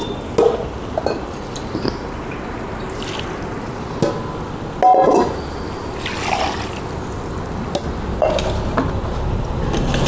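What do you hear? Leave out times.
Water poured from a mug into a steel pot of basmati rice to wash it, with steel vessels clinking now and then.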